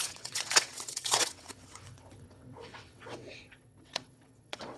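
Hockey card packs being torn open by hand, their wrappers crinkling and rustling. The crinkling is loudest and busiest in the first second and a half, then softer, scattered rustles follow.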